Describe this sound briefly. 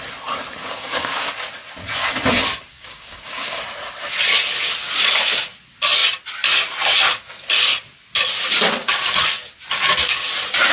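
Wet concrete mix with gravel being scraped and pushed over the ground with a hoe, in irregular gritty strokes.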